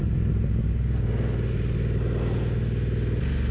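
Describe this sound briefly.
BMW F900R's parallel-twin engine running on the move, its note rising and falling with the throttle and gear changes.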